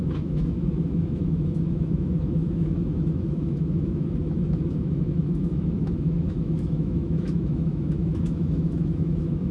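Steady low rumble of an Airbus A320's engines and airflow heard inside the passenger cabin, with a few faint ticks of cabin fittings rattling.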